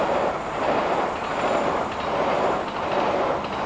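A train running along the line, a steady rumble of wheels on rails that swells and eases, with a few faint clicks near the end.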